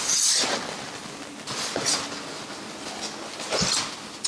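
Cardboard box and Styrofoam packing being handled and pulled out: a short scrape near the start, then faint rubbing and a few light knocks.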